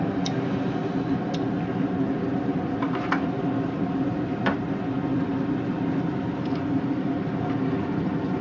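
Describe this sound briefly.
Steady mechanical hum with scattered sharp, light metallic clicks and taps as pork steaks are laid onto a smoker's grill grate.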